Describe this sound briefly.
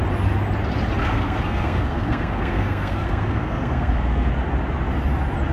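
Steady low rumble and hiss of distant vehicles.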